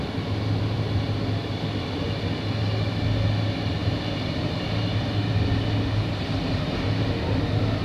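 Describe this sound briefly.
Interior noise of an S set double-deck electric train carriage: a steady low hum over rumble.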